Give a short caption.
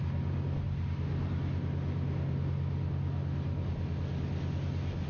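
Fishing boat under way: its engine runs steadily with a fast, even low hum, with water rushing along the hull and wind buffeting the microphone.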